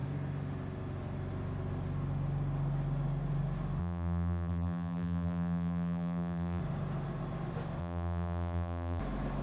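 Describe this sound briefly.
5.9-litre Cummins diesel engine of a school bus idling steadily, heard from inside the bus cabin as a low, even hum that swells and eases slightly.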